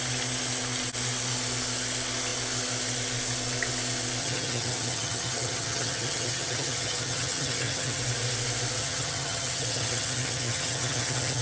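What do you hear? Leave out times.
Water from a pull-out faucet sprayer running steadily through a fine-mesh strainer of raw mixed grains into a sink, rinsing them. A continuous, even splashing hiss.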